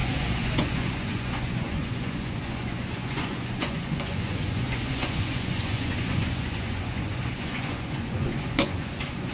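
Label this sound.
wok burner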